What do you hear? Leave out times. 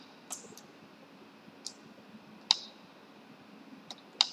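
Computer mouse buttons clicking: a dozen or so short, sharp clicks at irregular intervals.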